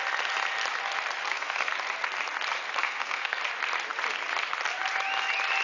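Audience applauding with steady clapping. A long held call rises over the clapping near the end.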